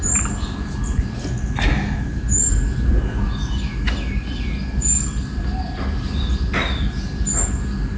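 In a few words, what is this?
bird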